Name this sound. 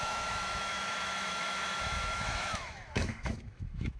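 heat gun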